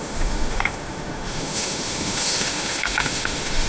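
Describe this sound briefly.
Trout frying skin-side down in butter in a small skillet over a camp fire, sizzling steadily, with a few short clicks.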